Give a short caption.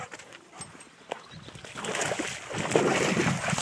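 Excited dogs whining and barking in intermittent bursts.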